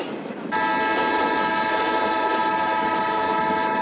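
Train's locomotive horn sounding one long, steady blast that starts about a second in, over the running noise of the moving train heard from an open coach doorway.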